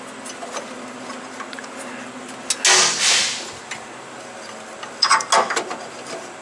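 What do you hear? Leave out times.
Metal parts and tools clinking and clattering while the water pump and its pulley are worked off an APU engine.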